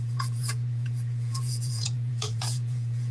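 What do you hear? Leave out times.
Scattered small clicks, snips and scratches of heat-resistant tape and sublimation paper being handled as the paper is wrapped tight around a tumbler, over a steady low hum.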